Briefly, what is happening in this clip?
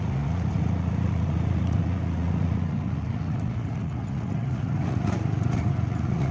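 Auto rickshaw's small engine running steadily while it drives along, heard from inside the cab.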